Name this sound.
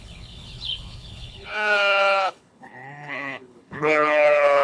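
pig, horse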